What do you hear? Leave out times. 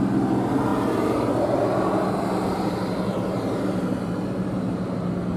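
Road traffic: cars passing the stop one after another, each swelling and fading with a low engine hum and tyre noise, about three passes.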